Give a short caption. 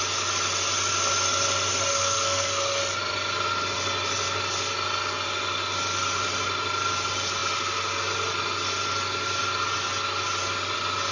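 Wood lathe running with a steady whine while a hand-held turning tool cuts a spinning wooden tool handle, a continuous scraping, rubbing noise of the cut.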